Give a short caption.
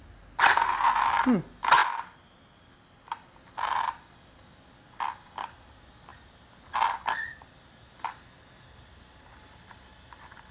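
Brushless motor and drivetrain of a 1/8 Arrma Typhon buggy on a Castle Mamba Monster 2 speed controller and 6S battery, being tested with throttle: a few short blips.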